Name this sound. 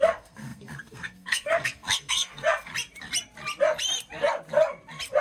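piglet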